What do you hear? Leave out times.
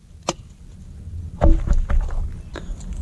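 Hatchet chopping wood.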